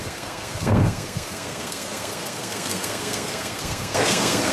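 Heavy rain hissing steadily, with a brief low thump about a second in. The rain noise grows louder and brighter near the end.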